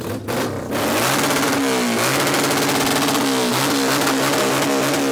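Two motorcycles blasting sound head to head in a loudness contest. The sound builds about half a second in to a loud, sustained blare with steady pitched tones and some rises and falls in pitch.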